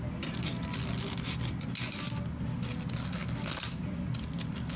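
Kitchen scissors cutting through a deep-fried breaded cutlet on a paper tray, with small clicks of the blades and tongs. Two sharp cuts about two seconds apart, over a steady low hum.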